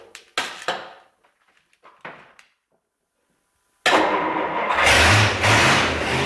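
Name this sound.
car engine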